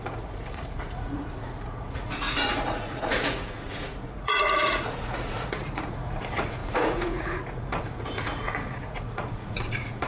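Metal spoon and vessels clinking and scraping against a cooking pot as thick coconut milk is added to a chicken curry and stirred in, with scattered clinks and one loud ringing clank about four seconds in.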